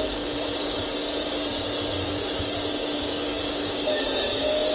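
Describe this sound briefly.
Hydraulic drive of a radio-controlled Komatsu PC290LC model excavator running with a steady high whine and low hum as it digs and lifts gravel.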